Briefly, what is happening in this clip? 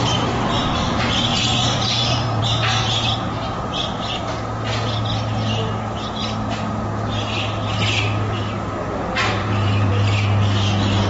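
Small birds calling in the trees.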